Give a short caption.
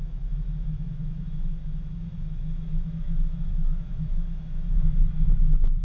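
Low wind rumble buffeting the microphone of a GoPro Hero 4 mounted on the outside of a moving Dacia Sandero, with the car's running noise underneath.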